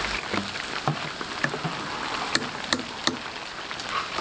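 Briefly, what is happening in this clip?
Battered skewers deep-frying in a large vat of hot oil.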